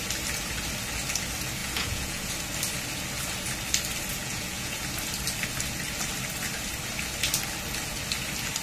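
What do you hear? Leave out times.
Steady rain falling through tree leaves onto the ground, with individual drops ticking close by at irregular moments.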